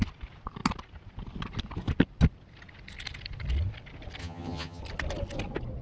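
Sharp clicks and clinks as tools and the cut-open metal oil filter canister are handled on a workbench. From about two and a half seconds in, a paper shop towel rustles as the pleated paper filter element is pulled out of the canister.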